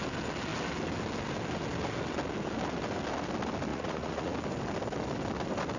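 Steady aircraft noise: an even rushing rumble with no distinct events, most likely from the aircraft carrying the camera.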